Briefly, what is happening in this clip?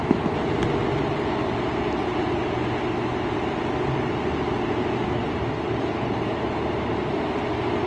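Multi-head computerized embroidery machine running, its row of needle heads stitching on velvet with a steady, dense mechanical clatter.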